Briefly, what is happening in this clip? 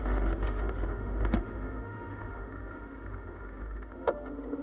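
Riding noise of a bicycle picked up by a camera mounted on the bike: a steady rumble and hum from the tyres rolling over brick paving and park paths.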